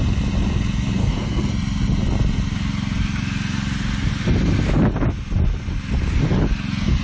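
Small engine of a fiber optic cable pulling machine running steadily as it hauls cable, swelling louder briefly a little past halfway.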